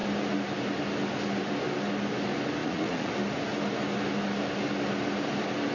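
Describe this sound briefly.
A steak cooking on a grill.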